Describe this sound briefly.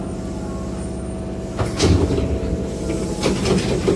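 Hankyu Imazu Line train car's sliding doors opening at a station stop.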